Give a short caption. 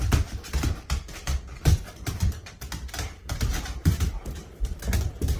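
Dogs' claws clicking and scrabbling on a hardwood floor as they chase a laser dot.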